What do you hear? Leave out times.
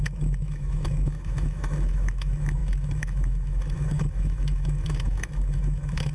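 Mountain bike descending rough dirt single track, heard through a seat-post-mounted GoPro.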